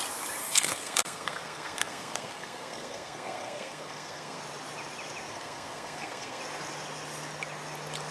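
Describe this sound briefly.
Water lapping and sloshing quietly around a kayak.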